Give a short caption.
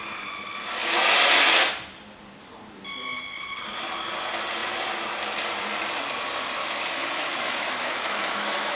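Two NWSL Stanton drive trucks of a battery-powered HO scale rail car running on remote control, a steady electric-motor and gear whine that cuts out and comes back a few times as the car is stopped and started.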